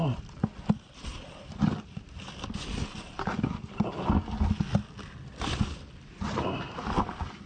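Thin plastic carrier bag holding freshly caught fish rustling and crinkling in irregular bursts as it is handled.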